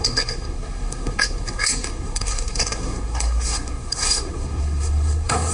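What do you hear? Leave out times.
Combination square's steel rule being turned end for end and set down on paper over a wooden board.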